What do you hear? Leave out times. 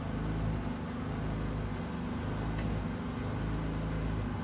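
Tire changer machine mounting a car tire onto an alloy rim.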